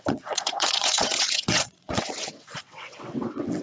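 Plastic wrapping on a trading-card box crinkling and tearing as it is pulled open by hand: a rapid, dense crackle for about two seconds, then quieter rustling and handling.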